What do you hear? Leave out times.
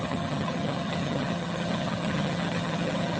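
Kubota DC70 rice combine harvester's diesel engine running steadily under load as it cuts and threshes rice, a constant low hum with mechanical clatter.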